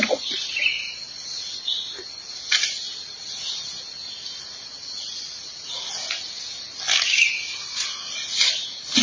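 An Asian elephant tearing up grass with its trunk: irregular rustling and snapping, louder in several short bouts. A steady high insect buzz runs behind it.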